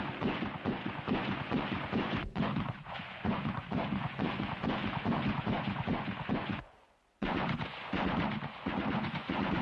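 A .280 EM-2 self-loading rifle firing rapid shots in close succession. The shooting breaks off for about half a second around six and a half seconds in, then carries on just as fast.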